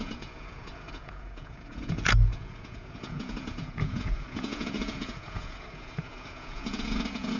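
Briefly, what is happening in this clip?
300 cc two-stroke enduro motorcycle engine running quietly at low revs.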